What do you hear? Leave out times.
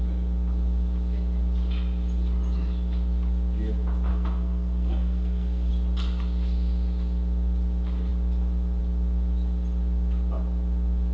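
Loud, steady electrical mains hum with a ladder of higher overtones, under faint, indistinct voices.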